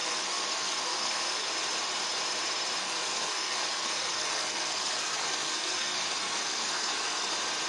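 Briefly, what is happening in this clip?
Colchester Triumph 2000 geared-head lathe running at a steady speed, a loud even mechanical whirr with several steady whining tones from its headstock gearing.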